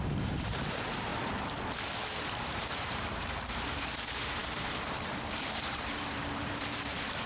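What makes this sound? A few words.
waves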